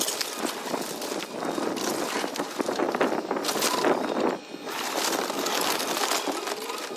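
Splintered wood and house debris crunching and clattering as a tracked excavator's bucket grabs and drops it, with the excavator running. The crackling is dense and continuous, with a short lull about four and a half seconds in.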